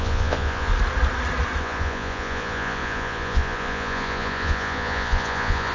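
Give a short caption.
A small swarm of honey bees buzzing steadily in and around an open nuc box as a comb frame is lifted out, with a low rumble and a few soft knocks underneath.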